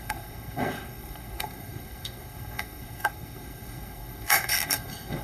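Small plastic clicks and taps as the battery cover is fitted back onto the hollow plastic tail of a Squeakee balloon-dinosaur toy, with one sharp, loud snap about four and a half seconds in, followed by a few lighter clicks.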